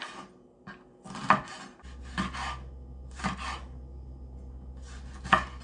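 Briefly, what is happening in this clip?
Chef's knife chopping ginger and green chili on a bamboo cutting board: a run of sharp, irregular knife strikes on the wood.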